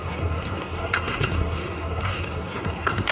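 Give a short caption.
A hand kneading semolina dough in a stainless-steel bowl, with irregular sharp clinks of bangles and a ring knocking against each other and the bowl, over a steady low hum.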